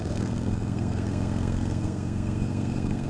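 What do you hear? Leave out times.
Motorcycle engine running steadily while riding, its note dipping briefly and picking back up a few times.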